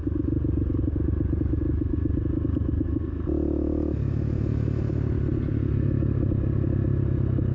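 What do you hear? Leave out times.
Small Honda dual-sport motorcycle engine running steadily under way.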